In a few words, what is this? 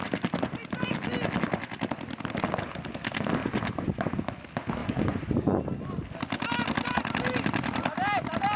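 paintball marker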